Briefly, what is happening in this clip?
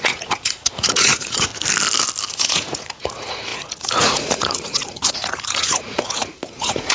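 A man chewing and biting into a charcoal-grilled rabbit leg close to a handheld microphone: irregular crunching and mouth clicks, over and over.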